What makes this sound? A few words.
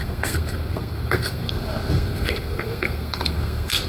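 makeup applicator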